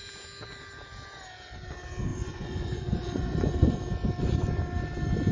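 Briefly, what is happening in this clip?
RC model delta-wing jet's motor and propeller whining steadily in flight.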